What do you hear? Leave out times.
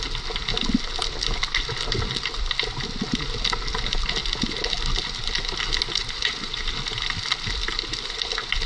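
Water sounds heard underwater while snorkelling over a coral reef: sloshing and gurgling, with a constant crackle of tiny clicks.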